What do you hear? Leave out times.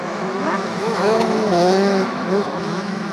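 Motocross bike engines revving hard on the race track, their pitch rising and falling repeatedly as riders open and close the throttle and shift, with more than one bike heard at once.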